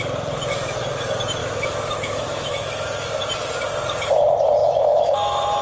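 Electric drive motors and gearboxes of a Huina 1569 RC bulldozer whining as it crawls forward on its plastic tracks. The sound gets louder and buzzier about four seconds in, and a higher whine joins it near the end.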